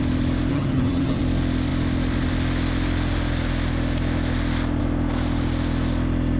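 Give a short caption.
Four-wheeler engine running at a steady cruising speed, with wind rushing over the microphone.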